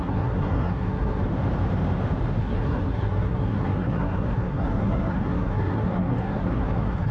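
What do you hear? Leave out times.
Car driving at highway speed, heard from inside the cabin: a steady rumble of road and engine noise.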